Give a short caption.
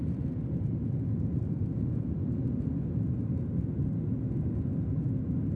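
Steady cabin noise of a jetliner in its climb after takeoff, heard from a window seat over the wing: an even, deep rush of engines and airflow with a faint steady hum running through it.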